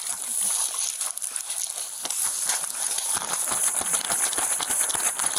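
Rapid, uneven footfalls of people running through tall grass, with grass swishing against clothing and the body camera. Heard close up through a police body camera's microphone.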